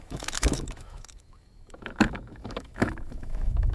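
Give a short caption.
Scattered knocks and clatter of fishing gear against a plastic kayak hull.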